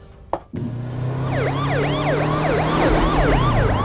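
Emergency-vehicle siren in a fast yelp, its pitch rising and falling several times a second, over a steady low vehicle hum. It starts about a second in, after a short quiet spell.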